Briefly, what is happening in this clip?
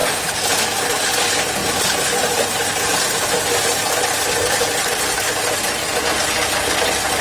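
7.5 hp scissor-cut granulator running steadily and loudly, its rotor blades chopping material into the flakes that pour from its discharge.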